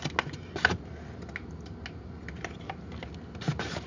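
A scattered run of light clicks and taps, as of things being handled and set down close to the microphone.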